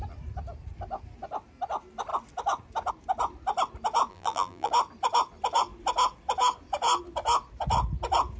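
Chukar partridge calling: a run of short repeated clucking notes, about three a second, that starts faint about half a second in and builds in loudness. A brief low rumble sounds near the end.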